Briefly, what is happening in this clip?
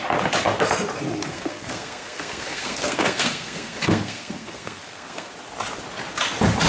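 Several knocks and clunks of tools being handled at a snowmobile's steering.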